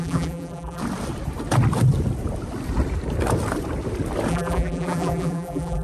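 Wind rumbling on the microphone aboard a small fishing boat at sea, with a few sharp knocks, the loudest about two seconds in.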